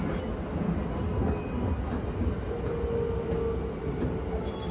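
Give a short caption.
Keisei 3000 series electric train heard from inside the car as it slows into a station: steady wheel-and-rail rumble under a faint Toyo IGBT-VVVF inverter whine that slowly falls in pitch.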